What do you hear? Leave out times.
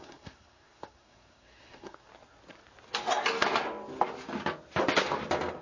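Clothes dryer's sheet-metal base panel, with its drive motor and blower housing mounted on it, clanking and rattling as it is handled and turned over.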